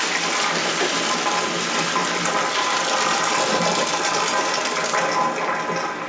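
Noodle cooking water poured from a pot through a plastic colander, splashing and draining into a stainless steel sink in a steady rush.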